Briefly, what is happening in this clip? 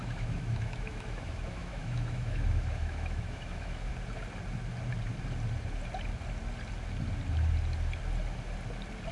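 Underwater ambience picked up through a GoPro housing: a low, uneven rumble with faint scattered clicks, and one sharp click late on.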